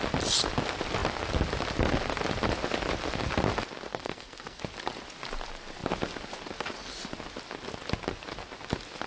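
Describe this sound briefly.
Rain falling steadily.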